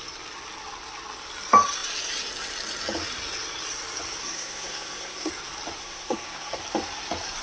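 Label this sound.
cooking pan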